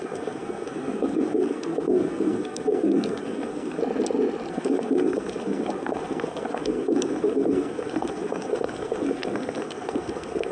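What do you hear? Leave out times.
Muffled underwater gurgling and sloshing of water around a submerged Olympus Tough TG-810 waterproof camera, coming in uneven swells with a few faint clicks.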